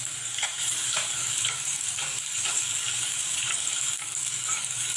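String beans frying in oil in a small metal pan, a steady sizzling hiss with light clicks every half second or so.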